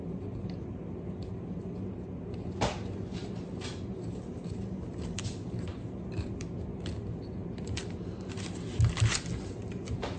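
Small metal clicks and scrapes as a tractor carburetor body is handled and its needle valves are threaded in by hand. A few louder knocks near the end, as the carburetor body bumps the table.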